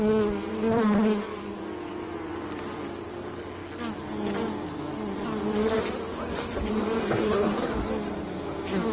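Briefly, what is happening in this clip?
Feral honey bees buzzing at the entrance of their colony in a hollow pine tree: a steady buzzing hum that swells louder for moments several times as bees fly close past the microphone.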